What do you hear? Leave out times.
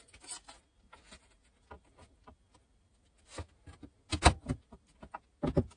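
Mallet tapping laser-cut wooden box parts together: quick runs of light knocks in several bursts, with pauses between them.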